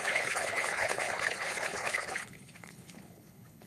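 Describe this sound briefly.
Muddy water sloshing and splashing in a plastic basin as a hand scrubs a mud-caked toy tractor under the surface.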